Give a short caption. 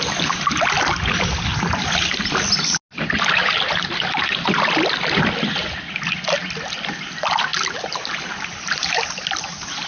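Kayak on calm water: irregular light paddle splashes and drips, with water lapping at the hull.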